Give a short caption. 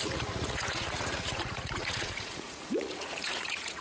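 Water splashing and sloshing in a toilet bowl as a hand rummages in it, with scattered short splashes.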